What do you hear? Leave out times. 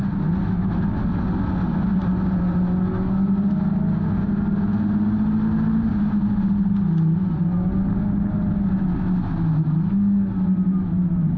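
Hornet-class four-cylinder race car engine running hard.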